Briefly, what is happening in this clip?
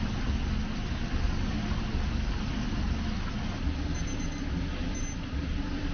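Bone-in chicken pieces frying in a commercial deep fryer, the hot oil bubbling and sizzling steadily, with a low rumbling hum underneath.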